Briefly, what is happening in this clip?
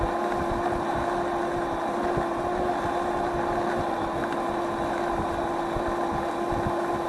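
Electric scooter riding at a steady cruising speed: the motor gives a constant whine over the rumble of the tyres and road.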